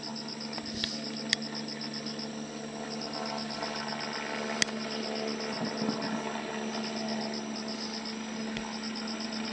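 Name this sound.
insects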